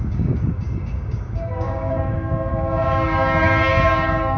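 Diesel freight locomotive sounding its multi-note air horn in one long chord that starts a little under two seconds in, over the low rumble of its engine. A bell rings rapidly for the first second or so.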